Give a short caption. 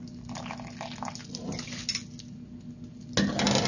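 Metal mesh strainer scooping blanched dried chili pepper leaves out of a pot of hot water: quiet sloshing and dripping.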